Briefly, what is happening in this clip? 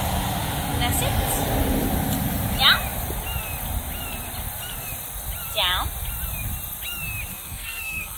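Outdoor field ambience: a low wind rumble on the microphone, with scattered bird chirps and calls throughout.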